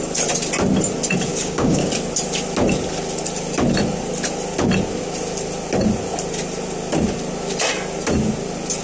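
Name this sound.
hammer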